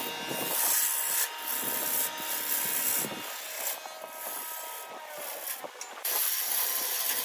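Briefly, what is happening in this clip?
Wood lathe spinning a wooden vase while a hand-held turning chisel cuts its surface. The scraping, shaving sound of the cut swells and drops over and over as the tool bites and eases off.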